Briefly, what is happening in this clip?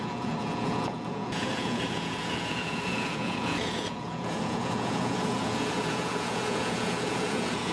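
Band saw running and cutting through a thick block of hardwood: a steady rushing blade noise over a constant motor whine.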